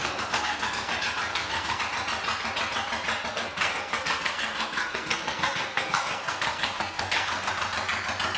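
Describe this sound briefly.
2003 Honda Shadow Sabre's 1100 cc V-twin running through aftermarket exhaust pipes.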